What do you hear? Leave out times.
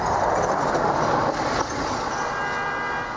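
City street traffic beneath an elevated subway line.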